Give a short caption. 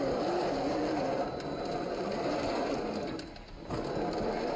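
Axial SCX10 III RC rock crawler's 540-size 35-turn brushed motor and gear drivetrain whining as it crawls over rock, its pitch wavering with the throttle.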